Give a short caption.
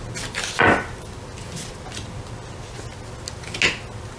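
Tarot cards being drawn from a deck and laid down on the table: three sharp clicks of card against card and table.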